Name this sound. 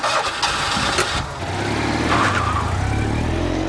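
car engine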